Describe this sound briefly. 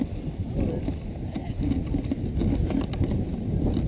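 Wind rumbling on an outdoor action-camera microphone, an uneven low buffeting, with a few scattered clicks.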